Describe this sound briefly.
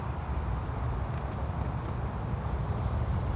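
A 7¼-inch gauge miniature steam locomotive running past on its track. The wheels make a steady rumble on the rails.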